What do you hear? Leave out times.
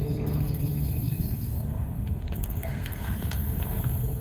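Outdoor summer ambience: a steady high-pitched insect chorus that swells and drops a few times, over a low steady hum.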